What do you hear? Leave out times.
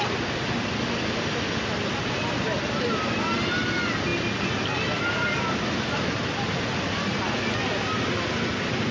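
Steady rushing noise of wind on an action camera's microphone and road traffic during a motorbike ride.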